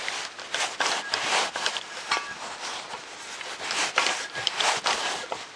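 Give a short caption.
Screwdriver turning a small bolt into a 3D printer's metal frame, with irregular scraping and rubbing and sharp clicks as the tool and parts are handled.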